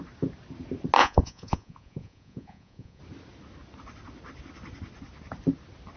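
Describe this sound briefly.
Coloured pencil work on paper.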